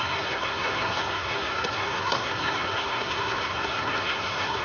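Stand mixer motor running steadily at low speed while dry ingredients are spooned into its steel bowl, with a single sharp tap about halfway through.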